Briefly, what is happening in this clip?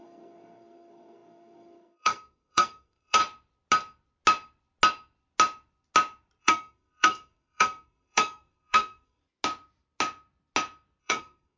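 Hand hammer forging a hot bar of 5160 steel on an anvil, squaring the round bar into a rectangular section.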